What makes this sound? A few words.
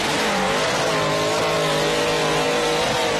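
buggy engine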